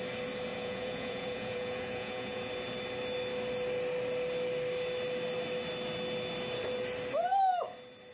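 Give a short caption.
Vacuum cleaner motor running with a steady whine.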